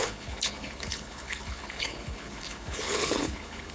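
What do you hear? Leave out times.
A person chewing and slurping rice vermicelli noodles in laksa broth.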